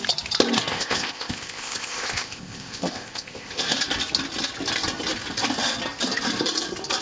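Wet slapping and splashing of live eels writhing in a steel basin after being covered in salt, with many scattered clicks and knocks.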